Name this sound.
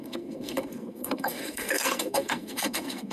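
metal pick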